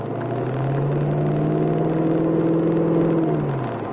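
Car engine and drivetrain heard from inside the cabin while driving, a droning note that rises slowly in pitch and gets louder under acceleration for about three seconds, then falls away shortly before the end as the throttle is eased.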